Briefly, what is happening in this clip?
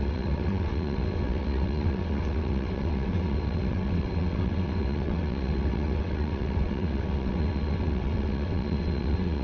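Airliner cabin noise during taxi: the jet's steady low rumble, with a thin steady high whine over it and a few faint clicks.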